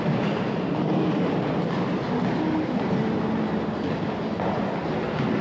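Steady rumbling background noise of a large indoor arena, with a brief louder swell about a second in.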